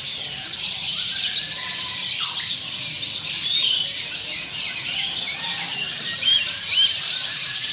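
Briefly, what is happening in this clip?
Many caged songbirds of mixed species singing at once: a dense, continuous high-pitched chorus of overlapping chirps, trills and short whistled glides.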